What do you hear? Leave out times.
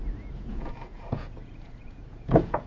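Wooden spoon knocking and scraping against small clay spice pots and a wooden bowl as ground spices are spooned out: a few short knocks.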